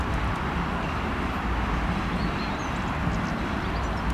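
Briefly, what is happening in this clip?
WESTbahn Stadler KISS double-deck electric train running slowly in to the platform: a steady rumble with a thin high whine.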